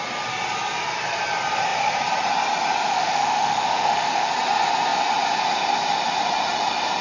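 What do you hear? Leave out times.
Revlon hair dryer switched on with a click.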